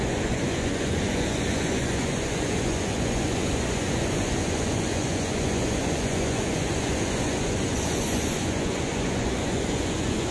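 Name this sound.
weir water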